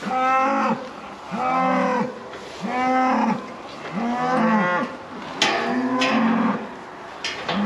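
Beef calves bawling repeatedly, about one call a second, each call rising and falling in pitch; the calves have been separated from their cows and are being penned into a race. A few sharp metal clanks from the steel hurdles and race come in partway through and near the end.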